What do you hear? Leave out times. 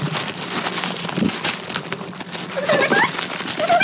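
Plastic wrapping crinkling and rustling as it is pulled off a plush toy, with a few short, high whines from a Jack Russell terrier.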